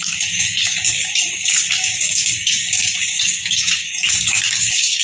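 Thread chicken (chicken strips wrapped in shredded samosa pastry) deep-frying in hot oil in a kadai: a steady sizzling hiss with frequent small crackles and pops.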